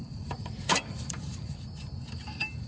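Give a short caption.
Scattered small clicks and clinks of hand tools and metal parts being fitted on a Briggs & Stratton leaf blower engine.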